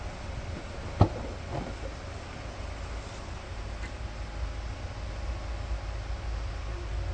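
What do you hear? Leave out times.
Handling sounds from a Hyundai Tucson's doors and tailgate: a few sharp knocks and clunks.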